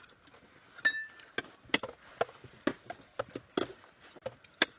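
A metal spoon clinking against a food dish, one brief ringing clink about a second in, among a string of small clicks and taps of eating close at hand.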